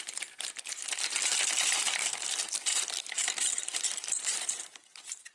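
Plastic packaging crinkling and rustling with many small clicks as parts are unwrapped by hand, dying away about five seconds in.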